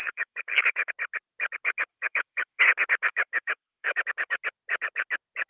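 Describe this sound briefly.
Young kingfisher calling in long runs of rapid, harsh, evenly repeated notes.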